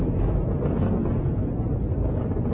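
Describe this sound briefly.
PSLV rocket motors heard from the ground as the launcher climbs away.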